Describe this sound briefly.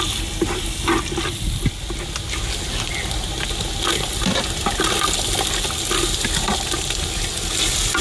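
A wooden-handled ladle stirring and scraping ingredients frying in an unglazed clay pot, with a steady sizzle beneath.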